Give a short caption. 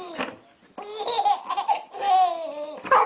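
Baby laughing in several high-pitched bursts of giggles and squealing laughs, some falling in pitch, some broken into quick stuttering pulses.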